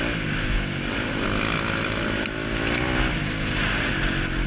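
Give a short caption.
Yamaha dirt bike engine being ridden, its pitch rising and falling again and again as the throttle is worked.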